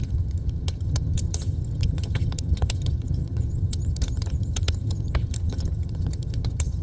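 Fire crackling for a burning candle flame, with irregular sharp pops over a low steady rumble.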